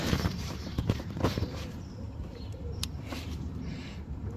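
Clicks and rustling of rubber hose and plastic connector being handled and pressed into a clip in a car's engine bay. A pigeon coos in the background, one phrase in the middle and another near the end.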